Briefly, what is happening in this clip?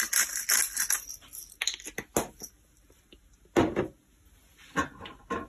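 Hand-turned pepper mill grinding black pepper.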